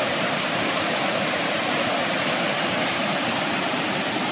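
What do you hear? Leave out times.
Water rushing over rock.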